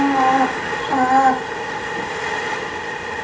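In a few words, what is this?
sailboat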